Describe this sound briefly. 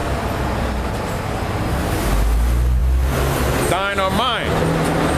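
A bus drives past on a city street through steady traffic noise.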